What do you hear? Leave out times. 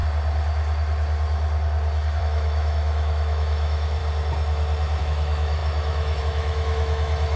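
Running noise of an Indian Railways LHB sleeper coach rolling through a station yard.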